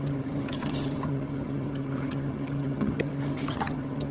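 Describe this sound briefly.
A large spoon scooping and stirring thick dal in a metal pot: soft squelching with a few light clicks of the spoon against the pot. A steady low hum runs underneath.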